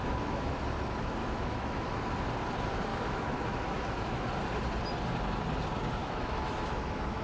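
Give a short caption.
Steady city street traffic: cars and buses running along a wide avenue, with a thin steady whine running through the noise.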